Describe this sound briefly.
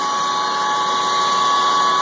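A high-powered 12-volt Delta brushless computer fan running at full speed: a steady high whine over rushing air.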